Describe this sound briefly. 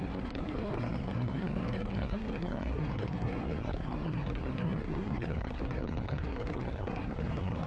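Syma X5C quadcopter's four small electric motors and propellers buzzing steadily in flight, heard loud and close through the drone's own onboard camera microphone. The pitch and level hold steady throughout.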